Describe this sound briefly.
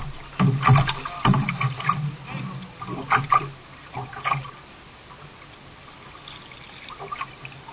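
Canoe being paddled on the sea.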